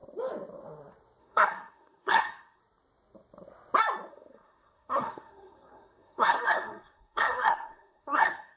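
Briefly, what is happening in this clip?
A dog barking at a cordless drill, about ten sharp single barks, some in quick pairs.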